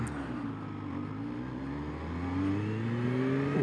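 Kawasaki Z H2 SE's supercharged inline-four engine pulling away from a stop, its note steady at first and then rising in pitch as the bike accelerates through the second half.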